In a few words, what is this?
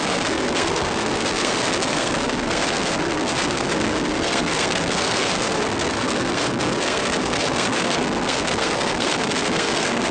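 flight deck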